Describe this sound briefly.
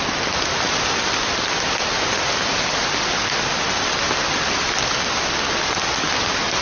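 Steady rain falling, with single drops ticking sharply here and there.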